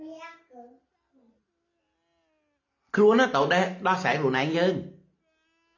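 Speech: a short, faint, high-pitched call in the first second, then a person talking for about two seconds.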